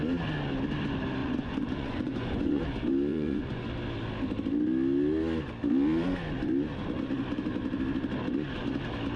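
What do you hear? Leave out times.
Vehicle engine running, its revs rising and falling again and again.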